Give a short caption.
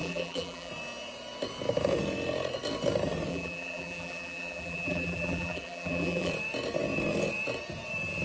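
Electric hand mixer running at a steady speed, its motor whining evenly while the beaters churn thick buttercream and knock irregularly against a glass bowl. This is the final mix to bring the buttercream fully together.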